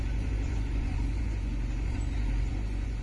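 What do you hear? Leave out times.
Diesel engine of a JCB 3DX backhoe loader running steadily as it digs and loads soil, with a few sharp knocks along the way.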